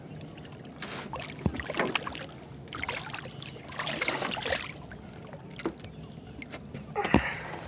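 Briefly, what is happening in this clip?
A hooked crappie splashing and thrashing at the water's surface beside a boat hull, heard as a run of faint, irregular splashes.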